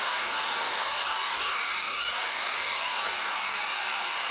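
Handheld electric heat gun running, a steady blowing rush with a faint steady whine in it, heating a vinyl graphic to soften it.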